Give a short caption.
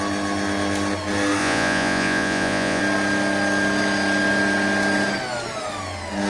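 Stand mixer's motor running steadily as its whisk beats eggs with sugar.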